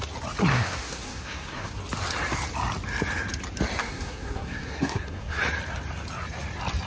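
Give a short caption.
Dogs giving short, high calls several times.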